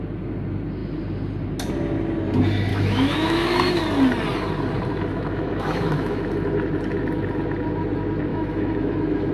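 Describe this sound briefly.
Coffee vending machine making a coffee with cream: a steady motor and pump hum.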